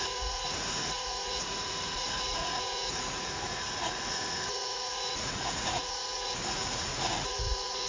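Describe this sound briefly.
Benchtop belt grinder running with a steady motor hum while the steel face of a rusty hammer head is pressed against the sanding belt.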